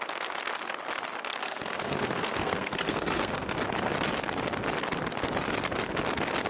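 Noise of a car driving at speed, with wind buffeting the microphone. About two seconds in, a deeper rumble comes in and the noise grows louder.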